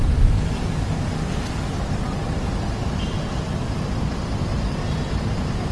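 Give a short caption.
Street ambience: a steady low rumble of road traffic.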